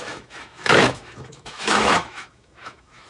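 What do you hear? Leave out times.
Paper towels rustling and rubbing.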